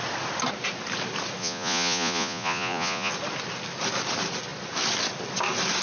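Kitchen work sounds: a few sharp knocks and clatters of utensils and tools against hard surfaces over a steady hiss.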